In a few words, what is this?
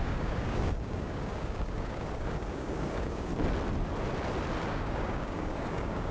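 microlight aircraft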